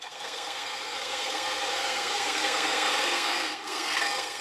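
A turning tool cutting the shoulder of a spinning cherry blank on a wood lathe: a steady, hissing scrape of the edge in the wood that starts abruptly and briefly dips about four seconds in before carrying on.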